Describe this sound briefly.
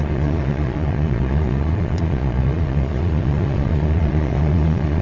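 Steady road and engine noise heard from inside a car cruising at highway speed, a deep even rumble throughout.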